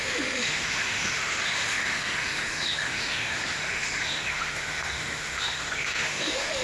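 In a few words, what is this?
pigeon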